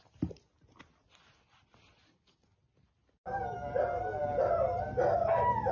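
A dog howling and whining in long, wavering notes, starting about three and a half seconds in. Before it there is a single soft thump and a few faint taps.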